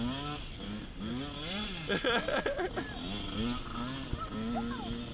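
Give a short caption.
Kawasaki KX65 two-stroke single-cylinder dirt bike engine revving, its pitch rising and falling in repeated surges as it is ridden.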